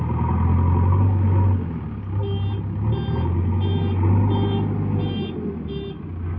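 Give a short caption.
JCB 3DX backhoe loader's diesel engine running under changing load as it works the loader bucket.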